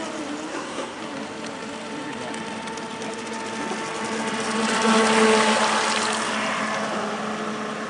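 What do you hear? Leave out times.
Pro Boat Shockwave 26 RC boat's brushless electric motor whining as the boat runs at speed, its pitch wavering with throttle and turns, over the hiss of spray.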